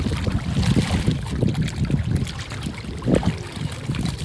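Shallow water splashing and lapping at a pebble shore as mute swans dip their bills for food, over a constant low, uneven rumble.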